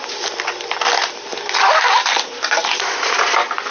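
A cardboard shipping box being opened by hand: scattered taps, scrapes and rustles of cardboard and packing tape, with one longer tearing rasp about two seconds in.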